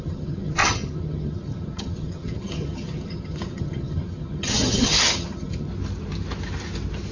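Paper envelope being handled: a sharp click about half a second in, then a short loud rustle of paper about four and a half seconds in, over a low steady room hum.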